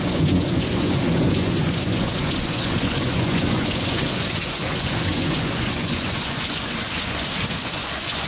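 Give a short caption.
Heavy rain pouring steadily.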